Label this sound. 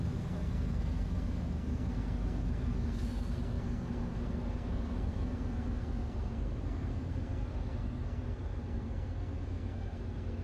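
train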